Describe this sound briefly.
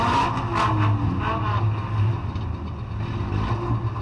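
Stripped-out banger race car's engine running and revving, heard from inside the bare cabin, with sharp bangs and knocks of car body metal several times.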